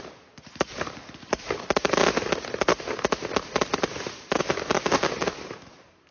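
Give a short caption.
Fireworks display: a rapid, near-continuous barrage of small aerial shells launching and bursting, dense cracks and bangs.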